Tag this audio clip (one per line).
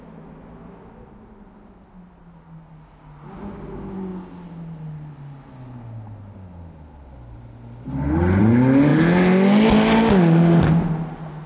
accelerate
accelerating
acceleration
ambience
atmosphere
automotive
car
city
engine
fast
Ferrari
field-recording
France
Lamborghini
motor
Nanterre
Porsche
race
racer
racing
road
speed
sports-car
street
supercar
town